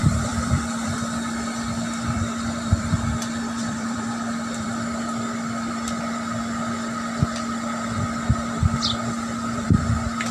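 A steady mechanical hum, with scattered low thumps and one short, high, falling chirp about eight and a half seconds in.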